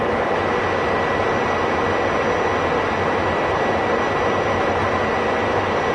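Electric regional train of double-deck coaches pulling out of the station: a steady, even rushing noise with a thin high whistle held on one pitch.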